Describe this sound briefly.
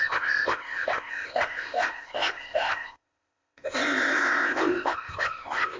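People laughing hard in a quick run of short rising bursts, mixed with voices.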